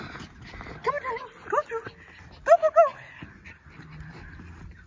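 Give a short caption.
A small Schipperke dog and its handler's voice during an agility run: short, high-pitched yaps and calls.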